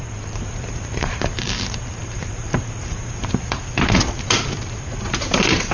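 A folded paper instruction leaflet being handled and folded up: rustling and crinkling paper with a few sharp crackles, loudest a little after four seconds in and again at about five and a half seconds.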